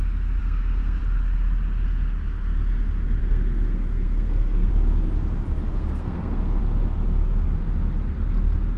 Kintai, Lithuania, stadium
Midday near main street of Kintai
Klaipėdos apskritis, Lietuva